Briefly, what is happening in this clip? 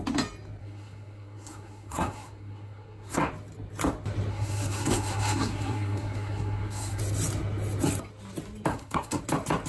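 Chef's knife chopping on a plastic cutting board, slicing a yellow bell pepper with separate, spaced-out strikes.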